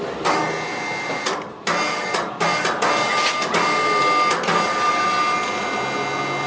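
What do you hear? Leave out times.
An electric motor whining in several stretches, stopping and restarting a few times, with steady high tones over a rushing mechanical noise.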